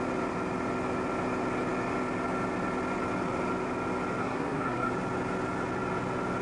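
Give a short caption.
Steady cabin drone of a Piper PA-46 Malibu Mirage in cruise flight, heard inside the cockpit. Its turbocharged six-cylinder Lycoming TIO-540 engine and propeller run at an even pitch of about 2500 rpm.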